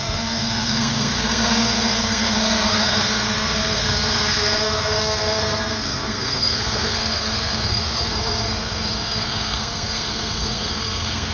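Multirotor drone flying overhead, its propellers humming with a slowly wavering pitch. The hum swells about a second or two in, then eases off gradually as the drone moves away.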